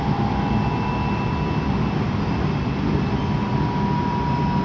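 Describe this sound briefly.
Tobu 9050 series electric commuter train, with its Toyo GTO-thyristor inverter drive, heard from inside the passenger car while running between stations: a steady rumble of wheels on rail with a mid-pitched whine from the traction equipment that comes and goes.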